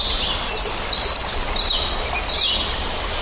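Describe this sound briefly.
Small birds chirping in short, repeated calls scattered throughout, over a steady background hiss.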